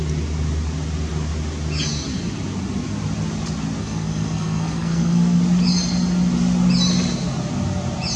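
A low, steady motor hum that grows louder about five to seven seconds in, with about five short, high bird chirps scattered over it.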